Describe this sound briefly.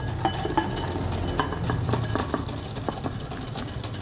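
Wire whisk clinking rapidly against a glass mixing bowl as it beats egg yolks and sugar while hot cream is poured in slowly, tempering the yolks so they don't curdle.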